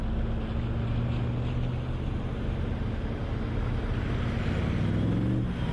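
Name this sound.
V8 engine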